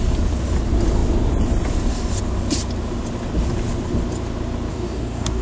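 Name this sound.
car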